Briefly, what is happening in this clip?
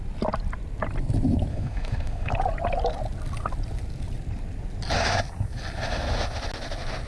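Water sloshing and gurgling, heard through a camera held under the water of a rocky tide pool, with scattered sharp clicks and a few louder surges.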